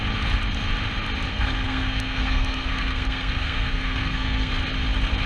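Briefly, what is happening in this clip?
Yamaha Cygnus scooter's single-cylinder 125 cc engine running on the move over a steady rush of wind and wet-road noise.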